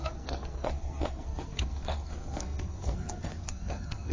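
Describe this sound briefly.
Close-up chewing and crunching of raw vegetables: many small crisp clicks of teeth on crunchy leaves and stems.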